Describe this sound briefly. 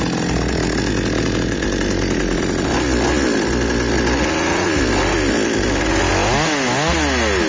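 Maestro 6500L two-stroke chainsaw running.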